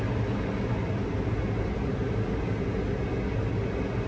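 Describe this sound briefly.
Steady drone of a John Deere CP690 cotton picker, heard from inside its cab as it harvests down the rows: engine and picking heads running together under load.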